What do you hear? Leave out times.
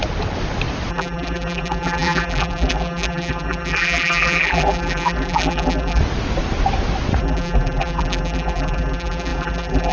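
Underwater water noise picked up by a submerged camera.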